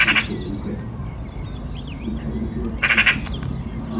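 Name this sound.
magpie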